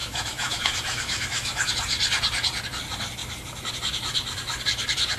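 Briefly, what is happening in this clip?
Glue bottle's nozzle scraping rapidly back and forth across cardstock, spreading a thin layer of glue.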